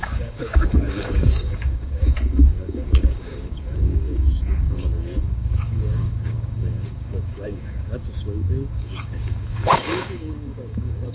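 A driver striking a golf ball off a tee: one sharp, loud crack about nine and a half seconds in, over faint background talk.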